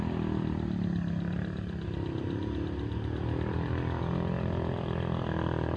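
Motorcycle engine running steadily at a low idle, a constant low drone.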